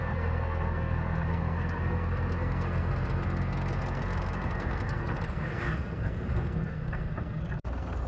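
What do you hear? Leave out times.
An engine running steadily at idle, with a low, even drone.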